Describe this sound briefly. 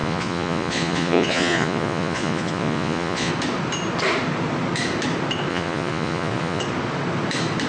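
Torque wrench on the ring-gear bolts of a 10-bolt differential carrier, worked bolt by bolt around the circle to about 65 ft-lb.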